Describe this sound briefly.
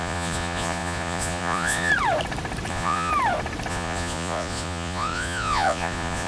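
Newborn kittens mewing.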